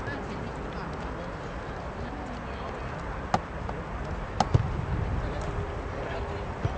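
Outdoor football-pitch ambience with a steady low rumble. A few sharp knocks come around three and a half and four and a half seconds in, the last a low thump as the goalkeeper's goal kick strikes the ball. A faint steady tone sets in near the end.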